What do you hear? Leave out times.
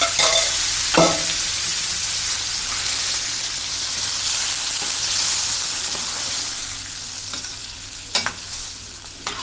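Cooked potato and chana dal kootu sizzling loudly in hot tempering oil in a steel kadai as it is poured in and stirred, the sizzle gradually dying down. A few sharp clicks of the ladle striking the pan are heard while stirring.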